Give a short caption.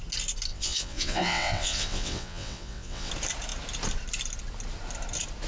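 Plastic clothes hangers clicking and knocking together as shirts are hung on them, with the fabric rustling in between.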